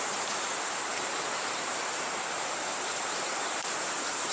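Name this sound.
insect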